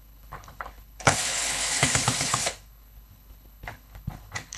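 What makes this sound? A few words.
cordless screwdriver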